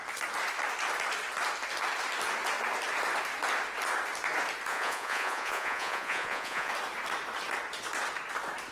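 Audience applauding, many people clapping steadily, starting just after the beginning.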